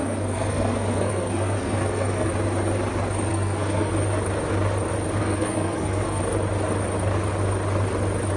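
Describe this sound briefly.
Search-and-rescue helicopter hovering low overhead, its rotor and engine noise loud and steady.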